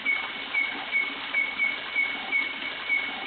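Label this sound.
animal call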